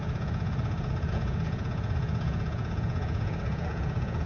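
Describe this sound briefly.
A mackerel fillet sizzling as it is laid on a hot cast-iron grill pan.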